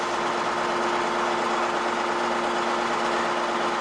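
An engine running steadily, with a constant hum over a broad rush of noise.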